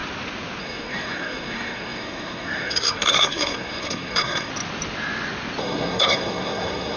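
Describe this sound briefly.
Sharp, ringing glass clinks as a hand wearing bangles mashes boiled potatoes in a glass mixing bowl.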